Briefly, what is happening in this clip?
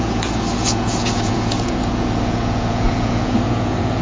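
Short scrapes and knocks of orange plastic sewer-pipe fittings being pushed and worked together by hand over a steady low mechanical hum.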